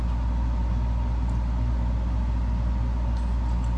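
Steady low mechanical hum, even and unchanging, like a motor or appliance running, with a few faint light ticks.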